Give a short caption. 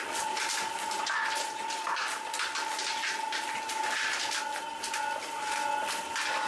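Bakery work noise: a steady machine hum with a constant tone, under frequent irregular clatter and knocks.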